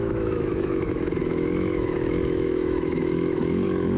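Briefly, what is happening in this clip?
Yamaha Tri-Z 250 three-wheeler's two-stroke single-cylinder engine being ridden hard, revving up and down, its pitch climbing and dropping again and again through the gears.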